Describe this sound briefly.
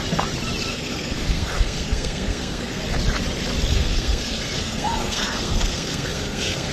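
Outdoor rural ambience: faint short bird chirps and a brief animal call over a steady background hiss.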